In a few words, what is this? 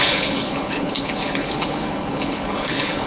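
screwdriver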